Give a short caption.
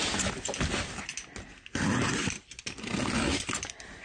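Cardboard cartons being handled and opened: a taped box lifted out of a larger one, packing tape slit with a box cutter, and the flaps pulled open.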